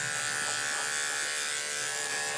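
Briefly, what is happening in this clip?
Andis five-speed electric dog grooming clipper running steadily as it shaves down a dog's leg, a constant motor buzz.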